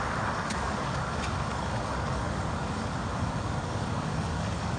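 Steady outdoor background noise, a low even hush with no clear source, with a faint sharp click under a second in.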